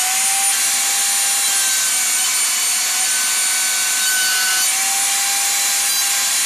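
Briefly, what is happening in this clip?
Table-mounted router with a Microjig dovetail bit running at speed, a steady high whine, as it cuts sliding-dovetail grooves in an ash board fed along the fence.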